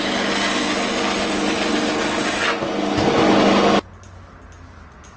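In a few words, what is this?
power tool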